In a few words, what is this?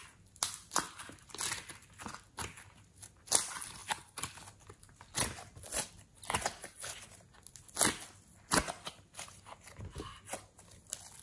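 slime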